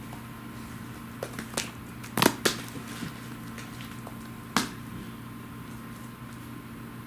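A steady low hum with a handful of short, sharp clicks and taps: a pair about two and a half seconds in and another near five seconds are the loudest.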